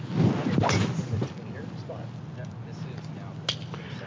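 A golf driver swing with a Titleist TSR3 driver: a rising whoosh of the club through the air, then a sharp crack as the titanium clubhead strikes the ball off the tee, a little under a second in. A brief click follows near the end.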